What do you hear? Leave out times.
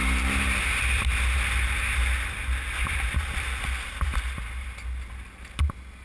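BMW F800GS parallel-twin engine running as the motorcycle rides a gravel dirt track, heard from a helmet-mounted camera with heavy wind buffeting and irregular sharp knocks from the rough ground.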